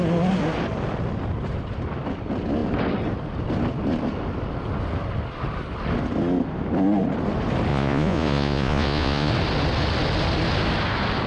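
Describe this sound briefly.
Two-stroke engine of a Yamaha YZ 144, a YZ125 with a big-bore kit, heard from on the bike while riding a motocross track. The revs rise and fall over and over as the rider works the throttle through the turns, with the throttle briefly shut a couple of times.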